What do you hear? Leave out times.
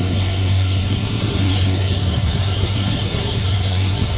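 GE ES44AC diesel-electric locomotive approaching a level crossing. It blows its multi-note air horn in the crossing pattern, long, long, short, long.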